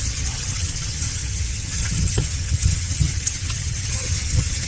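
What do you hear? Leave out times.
Pork chops sizzling steadily on an infrared grill burner, with a few sharp metal clicks of tongs on the grate as the chops are flipped.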